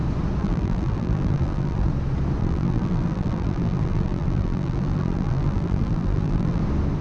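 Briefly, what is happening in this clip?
Toyota Celica GT-Four ST165's turbocharged four-cylinder and road noise heard from inside the cabin, the car cruising at a steady speed.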